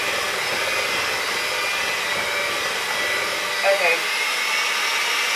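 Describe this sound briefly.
Electric hand mixer running steadily with a whine, its beaters whipping a whole-egg and sugar filling to stiff peaks.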